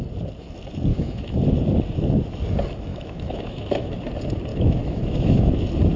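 Wind buffeting a handlebar-mounted action-camera microphone, over the uneven rumble of a bicycle rolling fast along a bumpy snow-covered dirt trail, with a sharp knock about four seconds in. The sound cuts off suddenly at the end.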